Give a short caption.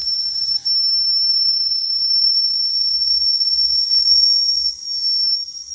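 Steam whistle on a spirit-fired Jean Schoenner gauge 1 live steam toy locomotive, blown in one long, steady, high-pitched blast with a hiss of steam.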